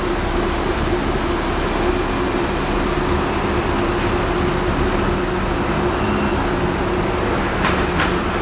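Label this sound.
street ambience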